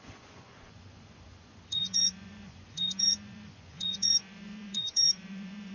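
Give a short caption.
Smartphone alarm going off.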